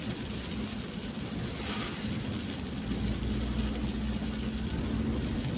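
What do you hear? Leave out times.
Inside a moving vehicle in heavy rain: the engine and tyres on the wet road make a steady rumbling hiss, with rain on the windscreen.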